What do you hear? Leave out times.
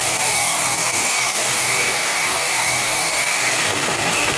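Corded reciprocating saw cutting through an old steel plumbing pipe, running steadily at full speed.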